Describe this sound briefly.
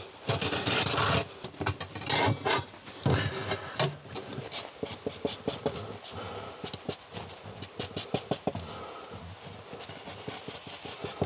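Intermittent scraping, rubbing and light clicking as a thin metal heater mounting plate is handled and shifted on vinyl flooring and traced around with a marker pen. The sounds come in uneven bursts.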